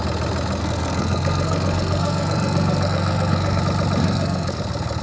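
Sonalika tractor's diesel engine running steadily with the tipping trailer raised. The sound cuts off abruptly just before the end.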